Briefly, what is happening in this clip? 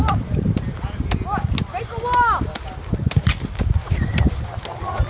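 Three soccer balls being juggled by hand.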